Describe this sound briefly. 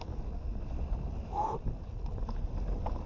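Mountain bike being ridden over a rough trail: a steady rumble of tyres and wind buffeting on a GoPro mounted on the bike or rider.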